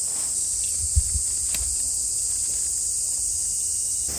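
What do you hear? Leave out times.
A steady, high-pitched chorus of summer insects, with occasional sharp clicks and snaps.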